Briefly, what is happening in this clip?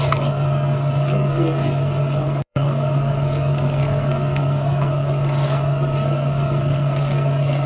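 A utensil stirring and scraping egg-coated spaghetti in a stainless steel frying pan: faint, scattered scrapes over a steady low hum.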